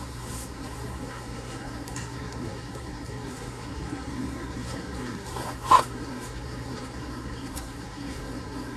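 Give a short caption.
Hands handling the cardboard packaging of a laptop box, over a steady low room hum.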